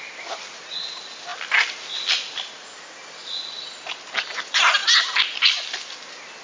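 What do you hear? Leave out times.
Red fox cubs squabbling over food, giving sharp high-pitched squeals and chatters in short irregular bursts. The calls come in clusters.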